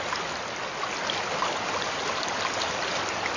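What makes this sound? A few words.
river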